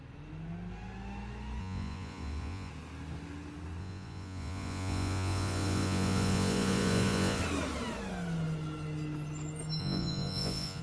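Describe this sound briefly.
CNG McNeilus rear-loader garbage truck working a pickup: the engine runs steady under the hydraulics while carts bang and clatter against the hopper.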